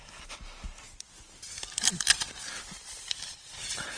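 Nylon tent flysheet rustling and crinkling as it is handled, with a few sharper crackles about halfway through.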